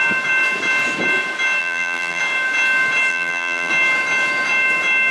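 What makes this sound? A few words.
freight train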